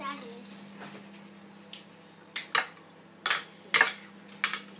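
Metal spoon scraping and clinking against a china bowl while scooping rice, several short sharp scrapes coming in a cluster in the second half, over a steady low hum.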